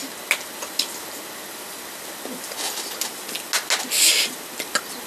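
A few sharp taps and clicks from hands striking and brushing each other while signing, the loudest a quick pair near the middle, followed by a short breathy hiss, against quiet room tone.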